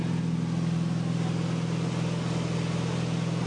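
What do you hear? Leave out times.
Single-engine light aircraft's piston engine and propeller running at take-off power, heard inside the cabin as a loud, steady drone through the take-off roll on the beach and the climb-out.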